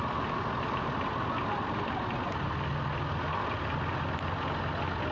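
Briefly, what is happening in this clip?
Vintage tractor engines running as tractors drive past one after another. First comes a Lanz Bulldog's single-cylinder engine.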